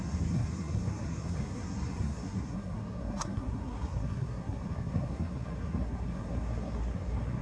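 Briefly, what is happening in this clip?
Wind buffeting the camera's microphone, a steady low rumble.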